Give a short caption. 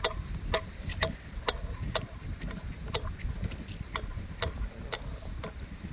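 Spinning reel being cranked slowly.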